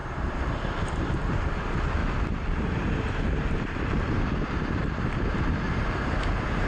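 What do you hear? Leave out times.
Wind buffeting the microphone on a moving electric off-road bike: a steady rushing noise, heaviest in the low end, with no clear motor sound above it.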